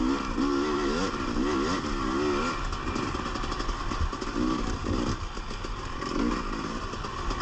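Husqvarna TX300 two-stroke dirt bike engine revving up and down in quick swings as the rider works the throttle over rough trail, with clattering from the bike over the ground.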